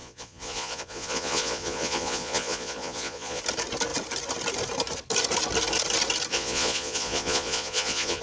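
A ladle stirring and scraping against an aluminium pot in quick, rapid clicking strokes, working coconut sugar and salt into water until they dissolve. The clicking breaks off briefly about five seconds in.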